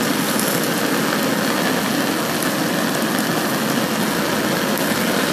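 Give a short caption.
Steady hiss of a Bunsen burner flame heating an evaporating basin of salt water that is boiling down nearly dry, with sizzling and a few faint ticks as the salt begins to spit.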